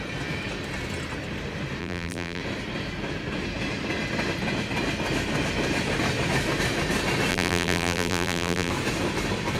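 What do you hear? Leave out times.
Freight cars rolling past close by.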